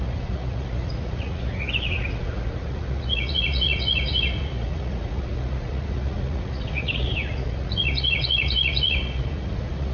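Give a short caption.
Outdoor bird ambience.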